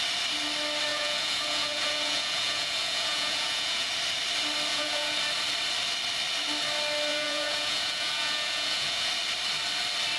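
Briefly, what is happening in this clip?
CNC router spindle running at high speed while its cutter carves a relief pattern into a wooden board: a steady high whine and hiss, with a lower hum that comes and goes in short stretches.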